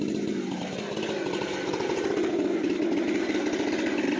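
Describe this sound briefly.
Jonsered 2186 two-stroke chainsaw running.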